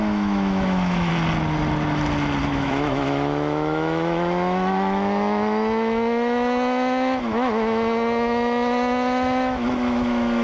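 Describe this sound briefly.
Sport motorcycle engine at riding speed, its revs climbing and falling again and again as it is shifted and throttled through a run of bends.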